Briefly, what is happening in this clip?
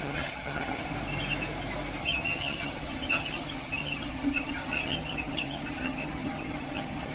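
Crawler bulldozer's steel tracks squealing, many short high squeaks over and over as the machine moves, over a steady low drone.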